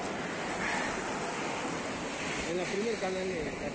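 Sea surf washing onto a beach: a steady, even rush of breaking waves.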